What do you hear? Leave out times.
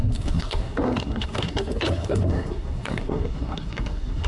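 A bass being fought and landed from a plastic fishing kayak: a run of sharp clicks, knocks and rattles from rod, reel and tackle against the hull.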